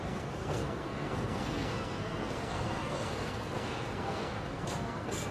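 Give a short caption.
Container freight train rolling across a steel truss railroad bridge: a steady rumble of wheels on rail.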